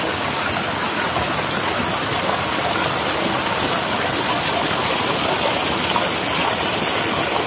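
Steady, even rush of running water, unbroken throughout.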